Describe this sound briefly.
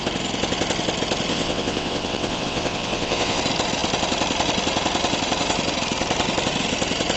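Modified Honda GX200 single-cylinder four-stroke engine on a go-kart, running steadily and loudly.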